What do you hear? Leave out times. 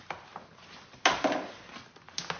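Scissors cutting through the vinyl wall of an inflatable kiddie pool: a few sharp, irregular snips and clunks.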